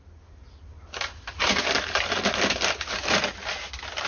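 Close, dense crackling and rustling, many rapid crunchy clicks, starting about a second in and going on without a break.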